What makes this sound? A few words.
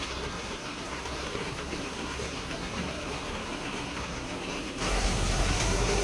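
truck engine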